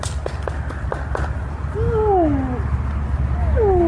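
Five sharp clicks in quick succession, then a dog whining twice, each whine a long tone falling in pitch.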